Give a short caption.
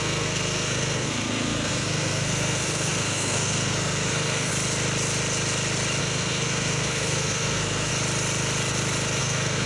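Pressure washer running steadily while an MTM foam cannon on its lance sprays thick snow foam, the pump's drone under the hiss of the spray. The pump's note shifts briefly a few times.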